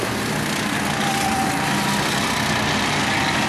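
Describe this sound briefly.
Several rental go-kart engines running as a pack of karts laps the track, their engine notes shifting up and down as the karts speed up and slow for the corners.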